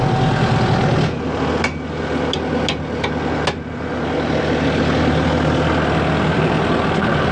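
Kubota M5-091 tractor's four-cylinder diesel engine idling steadily, heard from inside the open cab. A few sharp clicks and knocks sound between about one and a half and three and a half seconds in.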